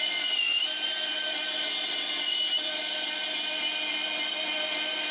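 Benchtop bandsaw running and cutting along a wooden guitar neck blank: a steady machine whine whose pitch dips briefly about half a second in.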